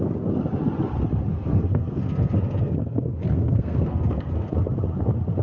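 Wind buffeting the microphone of a moving camera: a loud, steady low rumble.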